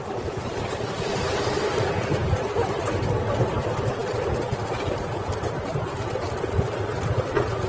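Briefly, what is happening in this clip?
Steady wind and road rumble on a microphone mounted on a moving bicycle, with a faint steady hum.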